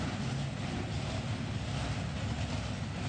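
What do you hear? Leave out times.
Monster truck engine running steadily with a deep, even note.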